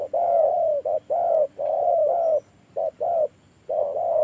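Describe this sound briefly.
Spotted dove cooing close by.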